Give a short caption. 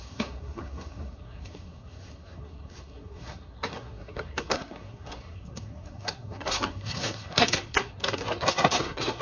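Clicking and rattling from the front belt cover of a Toro Recycler 22 mower as it is worked loose by hand.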